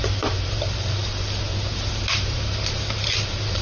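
A few short sharp clicks and taps of a small item and its packaging being handled, with a low steady hum underneath.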